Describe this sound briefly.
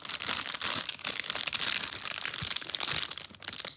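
Thin clear plastic packaging bag crinkling and rustling steadily as a dinosaur-shaped push-pop fidget toy is worked out of it.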